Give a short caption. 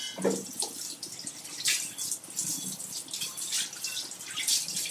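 Water running from a kitchen tap.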